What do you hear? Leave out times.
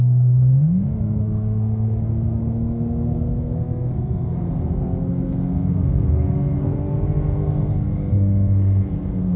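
Chrysler 300's engine and exhaust heard from inside the cabin while driving.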